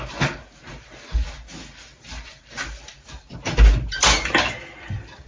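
Handling noises of cleaning up with a paper towel at a bathroom sink: a string of small knocks and bumps, with the loudest sharp rustling knocks a little under four seconds in.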